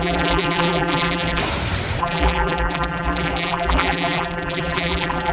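Steady rush of running water, an even hiss with no rhythm.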